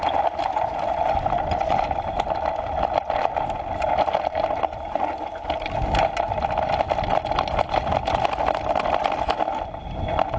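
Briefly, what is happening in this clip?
Off-road bike riding fast down a rocky dirt trail: a steady rush of wind noise and tyre rumble, with constant rattling and clatter as the knobby tyre runs over loose stones.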